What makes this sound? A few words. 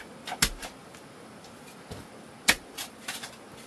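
knocking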